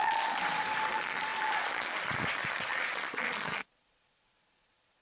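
Audience applauding, with one long held cheer over it for about two seconds. The applause cuts off suddenly about three and a half seconds in.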